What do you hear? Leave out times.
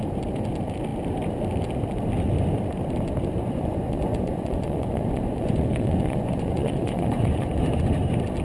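Mountain bike riding over a gravel track: tyres crunching on loose stones and the bike rattling over bumps, under a continuous rumble of wind on the microphone that swells and eases with speed.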